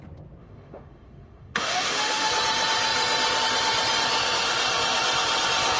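Starter motor cranking a Toyota 1ZZ-FE engine with its spark plugs removed, blowing leftover decarbonising solvent out of the cylinders through the rag-covered plug holes. It starts suddenly about one and a half seconds in and spins on evenly with a steady whine.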